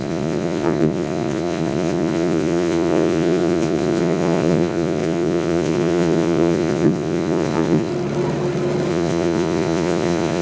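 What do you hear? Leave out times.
A train running, heard from inside the driver's cab: a steady drive hum with a tone that slowly climbs in pitch, and scattered sharp clicks.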